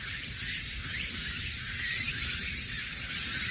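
Tabby cat purring while being stroked on the head: a low, steady rumble under a faint high hiss.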